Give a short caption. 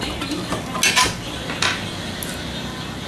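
Small metal parts and a screwdriver clinking and clicking against the TV's sheet-metal light-engine chassis during reassembly: a handful of separate sharp clicks.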